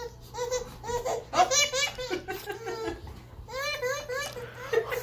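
A baby laughing in runs of short, high-pitched bursts.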